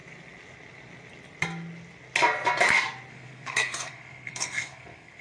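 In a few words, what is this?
spatula stirring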